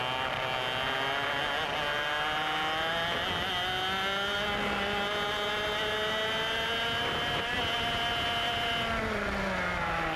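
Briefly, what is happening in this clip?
IAME X30 125cc two-stroke kart engine heard onboard at racing speed.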